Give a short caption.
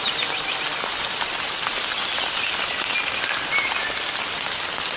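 Steady rain with individual drops ticking, and a songbird singing a short trilled phrase that falls in pitch.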